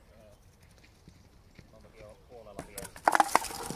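A thrown wooden kyykkä bat (karttu) strikes the hard pitch and the wooden pins: a quick burst of loud wooden knocks and clatter near the end, after faint voices.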